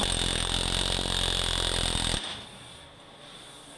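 Pneumatic air hammer rattling rapidly against the end of a transmission gear shaft for about two seconds, starting with a sharp click and then cutting off abruptly.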